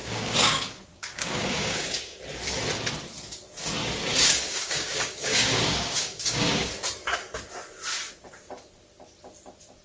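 Wooden rolling pin rolled back and forth over a jigsaw puzzle on cardboard, pressing it down onto spray adhesive: a series of rolling strokes about once a second. The strokes stop about six and a half seconds in, leaving a few faint taps.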